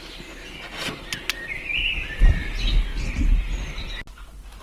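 Small birds chirping and calling in short repeated notes, with scattered clicks and a low rumble of the camera being handled about halfway through.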